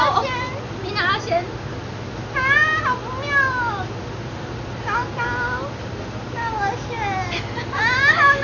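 Young women's voices talking and laughing in high, drawn-out tones, busiest near the start and again near the end, over a steady low hum.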